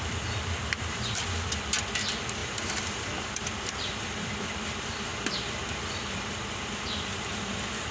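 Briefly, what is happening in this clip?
Electrical tape being pulled off the roll and wrapped around a spliced wire, giving a few short crackling rips, over a steady low rumble.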